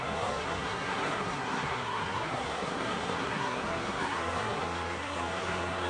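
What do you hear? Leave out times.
Boeing 747's four jet engines giving a steady rumble during its takeoff roll.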